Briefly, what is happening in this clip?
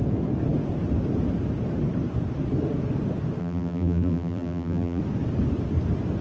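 A long roll of thunder over steady rain.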